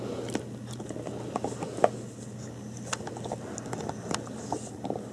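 American bulldog nibbling and scraping at a rubber chicken toy with its front teeth: irregular small clicks and scratches. He gnaws rather than bites down, so the toy does not squeak.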